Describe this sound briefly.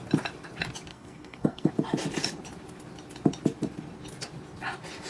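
A person eating noisily, with irregular chewing and smacking and a few light clicks of utensils on dishes.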